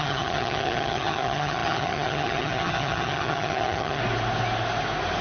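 Stadium crowd noise in an old television broadcast recording: a steady, even wash of many voices.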